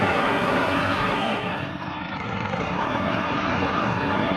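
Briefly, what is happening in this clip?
Caterpillar 424B2 backhoe loader's diesel engine running as the front loader bucket pushes and lifts soil.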